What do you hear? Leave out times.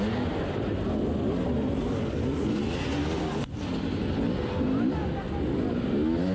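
Two-stroke enduro motorcycle engine revving up and down again and again as the throttle is worked on and off, heard from onboard the bike.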